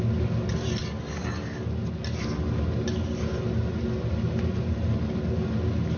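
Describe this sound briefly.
Metal spatula stirring thick chicken curry in an iron kadai, with scattered scrapes and clinks of metal on the pan. Underneath is the steady sound of the gravy simmering.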